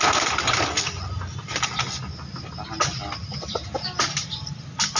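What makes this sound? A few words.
rooster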